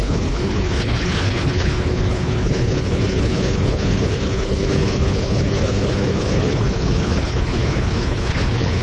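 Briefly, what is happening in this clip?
Motorcycle riding at highway speed.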